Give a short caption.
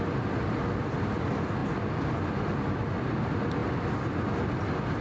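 Steady cabin noise of an Airbus A320 in cruise: the rush of airflow and engine drone, with a faint steady hum.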